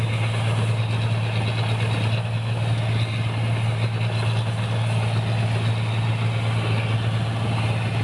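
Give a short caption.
New Holland 1545 combine harvester's diesel engine running steadily as the machine travels along a road: a loud, constant low drone that stays even throughout.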